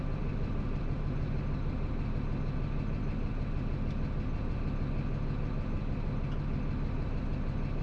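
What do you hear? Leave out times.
Caterpillar D11 bulldozer's diesel engine running steadily, with a deep, even beat.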